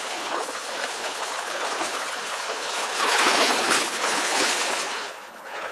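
A plastic tarp rustling as it is dragged off a camper, a rushing hiss that swells loudest about three to four seconds in and then dies away.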